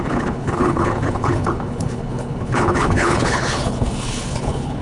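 Cardboard box being opened by hand: the lid and flaps scrape and rub, with a louder scrape about three seconds in.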